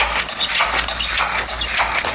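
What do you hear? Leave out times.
Homemade two-stroke steam engine running steadily on about 25 to 30 pounds of steam pressure, its exhaust and valve gear making a fast, even chuffing clatter. Steam hisses from the engine and its pipework.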